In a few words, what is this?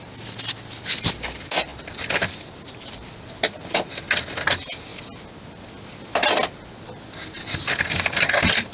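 liquid pouring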